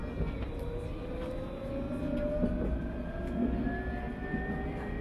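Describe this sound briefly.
Paris T3a tram running on its rails, with a steady low rumble.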